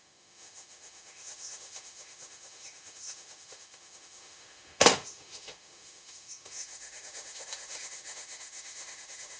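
Scratchy rubbing of a drawing tool on the paper of a small spiral notebook, in two stretches of drawing strokes. A single sharp knock about halfway through, louder than the drawing.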